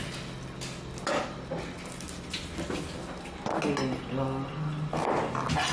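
Kitchen utensils and dishes knocking and clinking on a wooden cutting board and counter: a few separate sharp knocks, two of them close together near the end.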